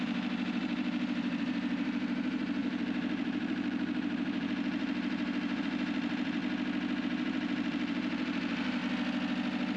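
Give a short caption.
Massey Ferguson 265 tractor's three-cylinder Perkins diesel engine idling steadily.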